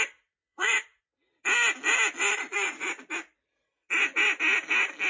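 Rolling Thunder Original single-reed cut-down duck call blown in loud quacks: two single quacks, then two quick runs of six or seven quacks, each run getting quieter as it goes.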